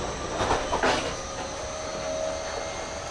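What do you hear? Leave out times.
Seibu 30000 series EMU's Hitachi two-level IGBT VVVF inverter whining as the train accelerates away from a stop, several tones rising steadily in pitch.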